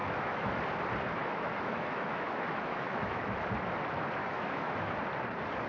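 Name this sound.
audience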